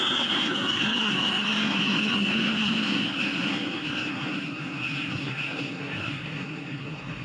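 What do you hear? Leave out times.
Jet airliner engines running, a high whine sliding slowly down in pitch over a steady rumble.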